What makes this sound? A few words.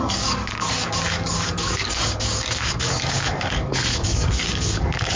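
spray paint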